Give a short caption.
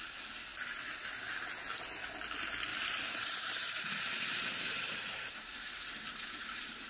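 Model train locomotive running on Trix three-rail metal track: the small electric motor whirring and the wheels rattling over rail joints and turnouts, with a few sharp clicks.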